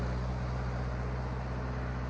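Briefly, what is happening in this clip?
Old crawler bulldozer's engine running steadily as the machine plows through deep snow, growing a little louder as it comes closer.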